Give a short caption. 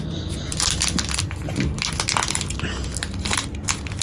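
Foil wrapper of a Cadbury Dairy Milk Silk chocolate bar crinkling and tearing as it is pulled open by hand, in many irregular crackles.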